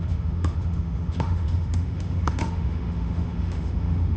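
Pickleball paddles striking a hard plastic ball during a rally: a string of sharp pops at uneven intervals, some ringing briefly, over a steady low hum.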